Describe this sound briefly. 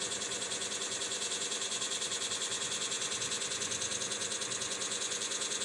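A small machine buzzing steadily with a fast, even pulse.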